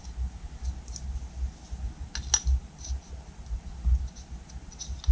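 A few light clicks and ticks from an outside micrometer being worked on a two-stroke jet ski piston's skirt during measuring, over dull low handling thumps.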